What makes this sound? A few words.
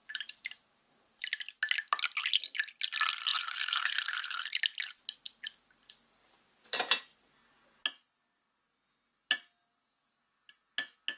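pouring liquid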